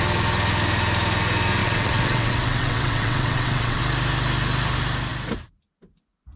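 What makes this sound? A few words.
lawn tractor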